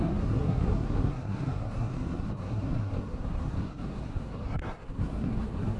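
KTM 690 SMC-R's single-cylinder engine running steadily at road speed, mixed with heavy wind rush over the helmet camera's microphone.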